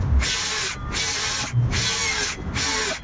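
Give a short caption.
Circular saw cutting 30-degree angled ends on 2x6 boards for table legs.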